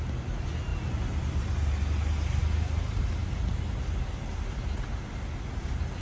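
Steady low rumble of a car driving along: road and engine noise, swelling a little in the middle.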